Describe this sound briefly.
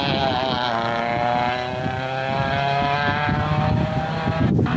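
Hill-climb race car engine revving hard through a bend.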